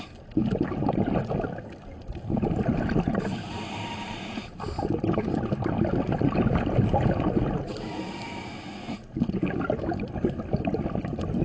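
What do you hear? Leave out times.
Underwater sound picked up by a submerged camera: a steady muffled rumble of moving water.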